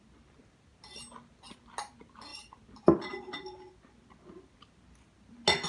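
Metal fork clinking and scraping against a bowl in a run of quick strokes as the last of a salad is gathered, with one sharp knock partway through. A louder scrape lasting about half a second comes near the end.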